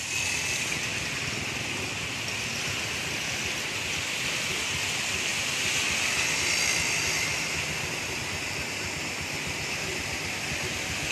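Steady rushing noise of traffic driving through floodwater, with water splashing under the wheels and engines running underneath.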